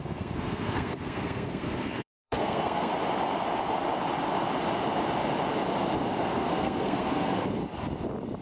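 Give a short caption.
Sea waves breaking and washing up the shore in a continuous loud rush, with wind on the microphone.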